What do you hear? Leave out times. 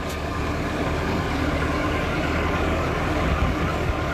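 IMT 577 DV tractor's diesel engine running steadily as it pulls a working corn picker.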